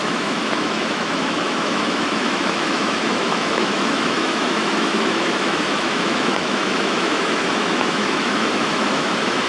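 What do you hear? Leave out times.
Steady hiss of rain falling on the tree canopy, with a few sharp ticks scattered through it.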